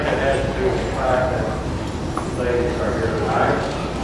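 Indistinct voices talking in a large hall.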